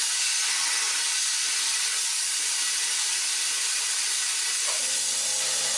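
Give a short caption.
Abrasive blasting in a sandblast cabinet: a hand-held nozzle fires grit at a rusty steel axe, making a loud, steady hiss.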